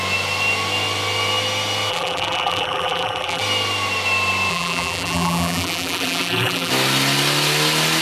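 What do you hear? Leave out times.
Turbocharged 4G63 four-cylinder of a Mitsubishi Lancer Evolution 8 on an all-wheel-drive chassis dyno.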